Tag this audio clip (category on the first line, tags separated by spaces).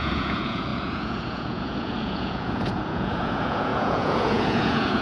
Soundscapes > Urban
car engine